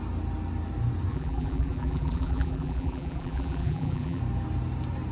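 Steady low hum and rumble of a swan boat ride moving along the water, with a faint steady whine above it. The rumble grows a little stronger about three and a half seconds in.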